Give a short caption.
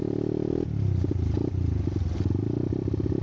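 Dirt bike engine running as it rides a rough trail, its pitch rising and falling several times as the throttle is opened and closed.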